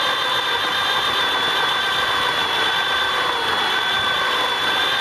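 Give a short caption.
Battery-powered RC car's electric motor and gears whining steadily at a high pitch, very close, heard from a camera taped to the car.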